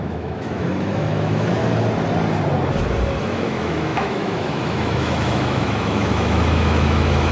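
Lifted Nissan NP300 Navara ute's engine running as it drives up, growing louder, then settling into a steady idle for the last couple of seconds. A single short click sounds about halfway through.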